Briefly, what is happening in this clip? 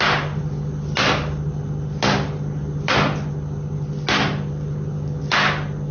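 Metal dough scraper chopping down through a round of cookie dough and knocking on the table top.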